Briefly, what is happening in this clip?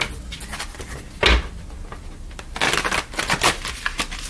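A deck of tarot and oracle cards being shuffled by hand: bursts of papery rustling and flicking, with sharp taps now and then.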